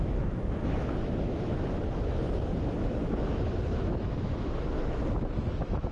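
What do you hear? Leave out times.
Strong wind buffeting the microphone over rough surf breaking and washing across the rocks, a steady loud rush.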